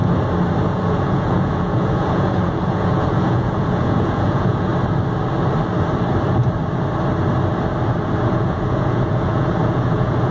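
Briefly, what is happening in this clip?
Diesel car cruising steadily at about 100 km/h, heard from inside the cabin: a constant low engine hum at around 2000 rpm mixed with even road and wind noise.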